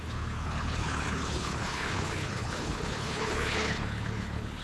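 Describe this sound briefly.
A motor vehicle passing close by.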